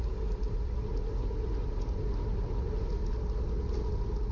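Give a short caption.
Wind rushing over a bicycle racer's GoPro microphone at race speed: a loud, steady, deep rumble with a faint hum above it.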